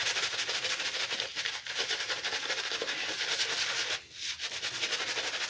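Shaving brush swirled through thick lather on the face: rapid, even swishing strokes, with one short pause about two-thirds of the way in.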